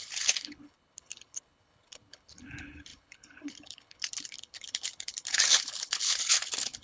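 Trading-card pack wrapper crinkling and being torn open, in two spells: briefly at the start and again from about four and a half seconds in, with a quiet gap between.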